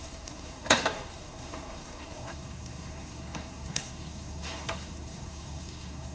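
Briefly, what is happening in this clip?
Open fire crackling under whole suckling pigs roasting on spits, over a steady low hum, with a few sharp knocks.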